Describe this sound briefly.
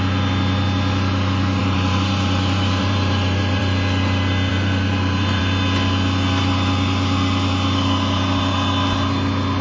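Mini track loader's engine running steadily at high throttle while it drags a heavy load on a rope.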